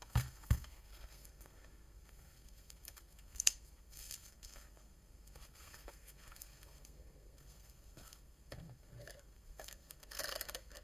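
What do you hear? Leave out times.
Handling noise on a tabletop: a plastic player case and a power adapter with its cable picked up, turned over and set down, giving scattered sharp clicks and knocks with stretches of rustling.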